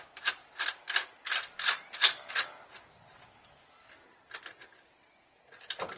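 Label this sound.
metal parts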